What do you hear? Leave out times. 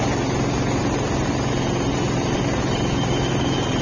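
Steady mechanical background noise: a constant low hum with an even hiss over it.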